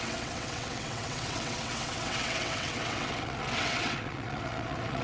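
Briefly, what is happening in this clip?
Engine-driven circular saw ripping weru (Albizia) planks lengthwise.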